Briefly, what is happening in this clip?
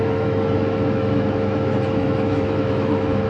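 Air fryer running with a steady, even hum.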